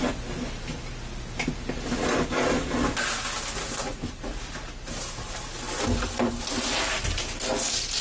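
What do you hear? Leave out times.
Utility knife scoring the back of a tileboard (hardboard) panel.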